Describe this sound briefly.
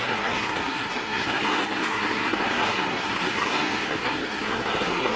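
Fire truck engine and water pump running steadily under load, a loud, even rushing drone.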